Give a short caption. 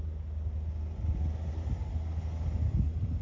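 Ford Ranger 2.2 L four-cylinder diesel engine running at near-idle revs in low-range 4x4, with the rear diff locked, as it crawls the pickup over a steep hump.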